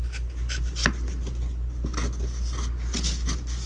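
Light scratching, rubbing and small ticking strokes as a thin wooden shim is handled and traced on a wooden workbench, over a low steady hum.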